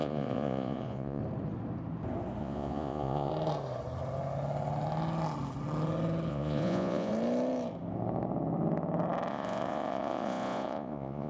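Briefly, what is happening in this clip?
Performance cars accelerating hard one after another, exhausts loud, engine pitch sweeping up through the gears again and again.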